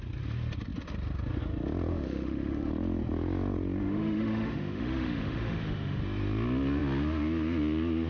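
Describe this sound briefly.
2019 Husqvarna FC350's 350 cc four-stroke single-cylinder engine pulling hard under throttle.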